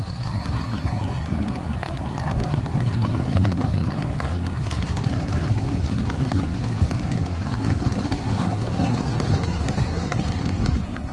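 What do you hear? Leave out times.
Stadler Tramlink electric light-rail car passing close by at low speed.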